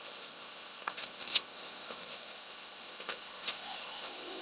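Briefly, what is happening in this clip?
A few scattered light clicks and taps from handling tools and materials.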